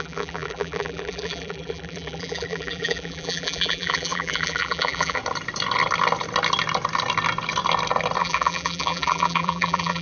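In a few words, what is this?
water pouring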